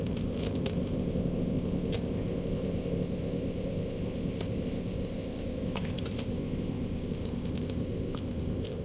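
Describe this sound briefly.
An engine running at a steady low hum.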